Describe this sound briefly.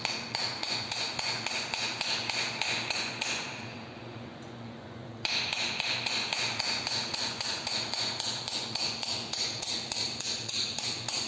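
Small hammer striking steel anchor fastener bolts to drive them into drilled holes in a concrete ceiling.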